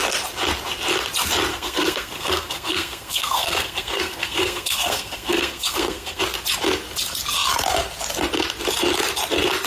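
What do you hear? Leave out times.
Hard clear ice being bitten and chewed.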